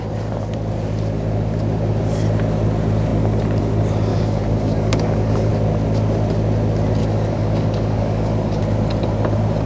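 A steady low hum throughout, with faint scraping and light clicks as the plastic lock ring of the fuel pump module is turned loose by hand.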